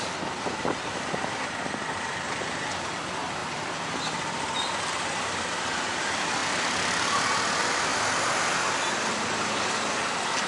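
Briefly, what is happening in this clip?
Steady city traffic noise heard from a moving tuk-tuk: a constant wash of engine and road noise.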